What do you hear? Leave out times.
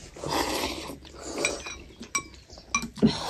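Thukpa noodles and broth being slurped, in several noisy swells, with forks and spoons clinking against glass bowls in between.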